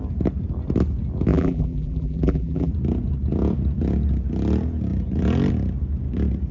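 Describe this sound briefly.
ATV engines running and revving as the quads plough through a shallow creek, with water splashing around the tyres. The engine pitch rises and falls repeatedly.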